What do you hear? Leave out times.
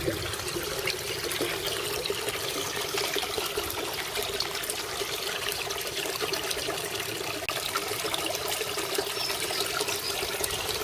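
Water pouring from the return pipes into a garden koi pond: a steady splashing trickle on the pond surface.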